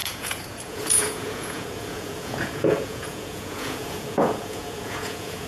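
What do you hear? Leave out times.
Metal parts of a handheld green laser pointer being handled and screwed together: runs of quick, dry ticking as the tube sections turn, with several sharp clicks and knocks of metal parts in between.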